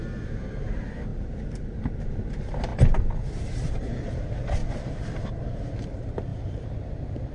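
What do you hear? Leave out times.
Dodge Ram pickup's engine running with a steady low rumble, heard from inside the cab, with a few knocks and clunks from the driver's seat being worked on.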